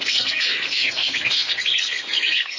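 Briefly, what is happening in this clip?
A flock of budgerigars chattering and chirping continuously in a dense, overlapping stream of high warbling calls.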